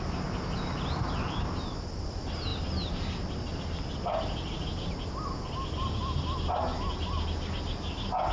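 Outdoor ambience of insects droning steadily at a high pitch, with birds chirping and a short trill. It opens with a brief thump, and three short calls come a couple of seconds apart in the second half.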